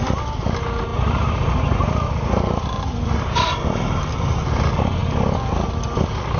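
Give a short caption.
Police motorcycle engine running at low speed as the bike weaves through a tight cone course, heard up close from on the bike.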